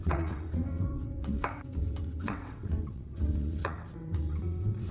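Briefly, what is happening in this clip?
Chef's knife slicing a zucchini into rounds on a wooden cutting board.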